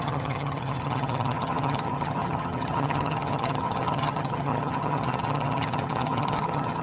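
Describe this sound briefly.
Vintage Doll & Co tin-plate beer-drinker steam toy accessory running off a belt drive: a steady mechanical whir with a low hum and rapid, even light ticking from its pulleys and linkage.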